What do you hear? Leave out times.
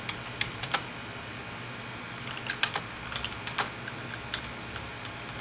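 Typing on a computer keyboard: sparse, irregular key clicks in small clusters, over a faint steady room hum.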